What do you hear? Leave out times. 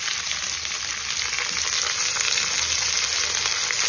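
Sliced onions, green beans and tomato sizzling in hot oil in a steel wok while a perforated metal spoon stirs them, the frying hiss steady.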